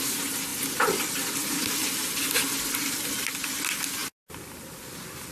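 Battered chicken wings deep-frying in hot oil: a steady sizzling hiss, with a few sharp clicks over it. The sound breaks off for a moment about four seconds in, then the hiss returns more quietly.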